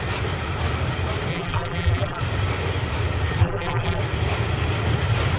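Three-cylinder Peppercorn A1 Pacific steam locomotive 60163 Tornado pulling a train away from a station stop, heard from an open coach window: its exhaust beats come about twice a second over the steady low rumble of the train.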